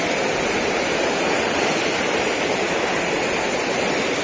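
Fast, turbulent river running over a rocky bed: a steady rush of water.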